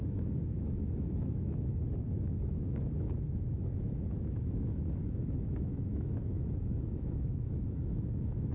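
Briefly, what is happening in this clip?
Honda CRF1100L Africa Twin's 1084 cc parallel-twin engine at a steady cruise, mixed with wind rushing over the camera microphone. An even, unchanging rumble with no gear changes or throttle blips heard.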